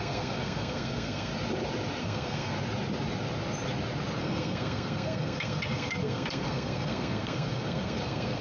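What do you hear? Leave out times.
Scattered metallic clicks and clinks of a combination wrench and caliper hardware being handled on a car's front disc brake, over a steady low background hum.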